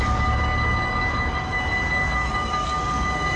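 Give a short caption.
Railway level crossing warning bell ringing steadily as the crossing's barriers come down, with a car driving over the crossing.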